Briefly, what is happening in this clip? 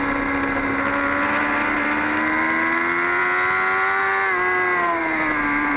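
BMW S1000RR's inline-four engine running hard at high revs.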